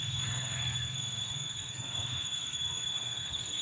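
Steady background hum with a thin, constant high-pitched tone and faint hiss; no distinct sound event.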